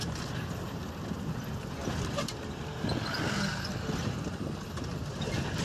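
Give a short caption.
Bus engine running and road noise heard from inside the moving bus, a steady low drone.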